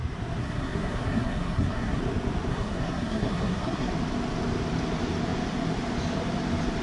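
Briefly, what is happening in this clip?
Steady background hum with a few brief taps and knocks from handling small copper wire and pliers on a tabletop.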